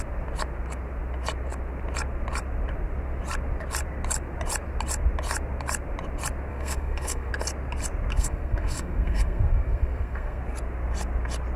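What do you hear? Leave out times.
A long bolo knife shaving a thin bamboo stick into a skewer.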